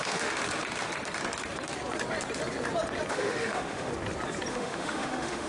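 Small crowd of spectators chatting, with scattered sharp hand claps throughout.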